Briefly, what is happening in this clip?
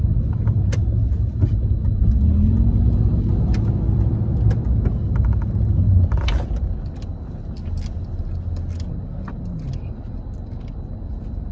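Car cabin noise while driving.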